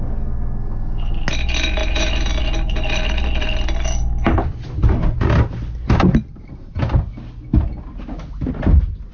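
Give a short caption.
Water poured from a bottle over ice cubes into a glass.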